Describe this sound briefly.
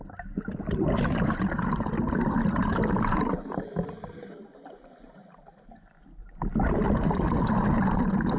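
Scuba diver breathing on an open-circuit regulator underwater.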